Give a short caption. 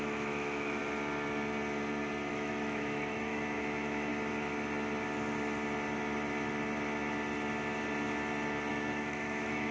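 Yamaha 200 hp outboard motor running steadily at high speed while driving a speedboat, heard close up at the stern: a constant engine drone with a whine, unchanging in pitch throughout.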